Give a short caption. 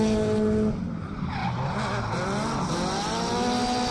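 Drift cars' engines revving hard up and down again and again as the cars slide sideways.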